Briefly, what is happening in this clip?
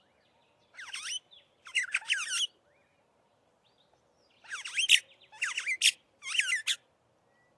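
Aplonis starling calling.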